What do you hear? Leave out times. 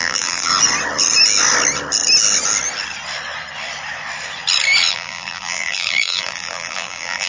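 A nesting colony of Sandwich terns and other seabirds calling, many loud calls overlapping with no pause.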